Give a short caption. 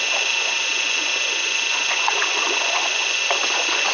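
Canoe paddling: scattered faint taps and small splashes of paddles working the water, over a steady high-pitched whine.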